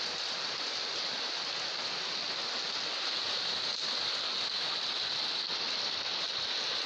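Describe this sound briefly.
Rain falling steadily, an even, unbroken rush of sound.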